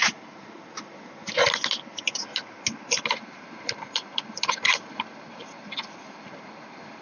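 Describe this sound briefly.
Irregular light clicks and small rattles of objects being handled.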